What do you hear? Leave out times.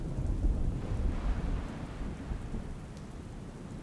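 Steady rain with thunder.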